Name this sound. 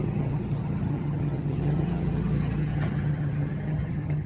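go-kart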